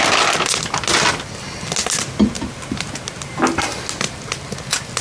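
Plastic bag of shredded mozzarella crinkling as the cheese is shaken out, for about the first second and a half. Then a few light, separate clicks and taps of handling.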